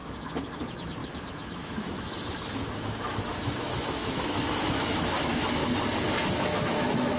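Southern Class 313 electric multiple unit running into the station platform. Its wheel and rail noise grows steadily louder as the train draws alongside.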